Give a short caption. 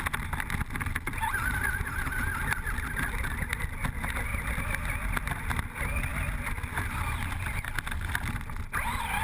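Traxxas Rustler VXL brushless electric RC truck driving hard, heard from a camera on the truck: the motor's whine rises and falls with the throttle over a constant loud rumble of wind and rough ground.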